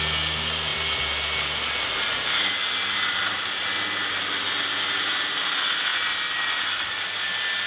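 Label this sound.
circular saw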